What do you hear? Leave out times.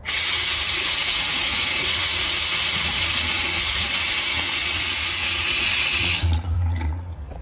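Bathroom tap running into a ceramic washbasin.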